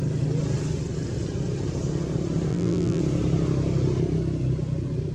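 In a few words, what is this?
vehicle engine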